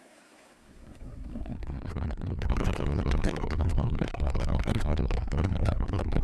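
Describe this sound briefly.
Sea waves breaking and splashing over a rocky shore.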